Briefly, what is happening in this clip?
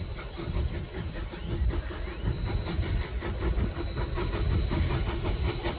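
Steam locomotive moving slowly on the track.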